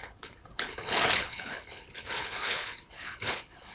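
Thin plastic clothing bag crinkling and rustling in a string of short, uneven bursts as it is handled and opened and a shirt is pulled out of it.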